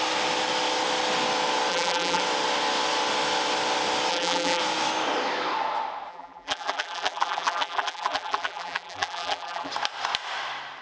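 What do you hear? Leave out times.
Vacuum cleaner motor running steadily with a whining hum.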